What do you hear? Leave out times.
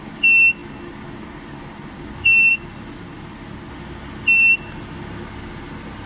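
Portable induction preheat heater beeping.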